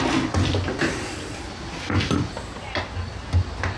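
Irregular sharp clicks and light knocks, about eight in all, as parts around the air filter and carburettor of an old Pioneer P41 chainsaw are pulled off and handled by hand.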